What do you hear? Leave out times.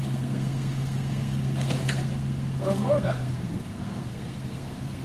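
Jeep Wrangler engine running steadily at low revs as it crawls up a rutted clay trail.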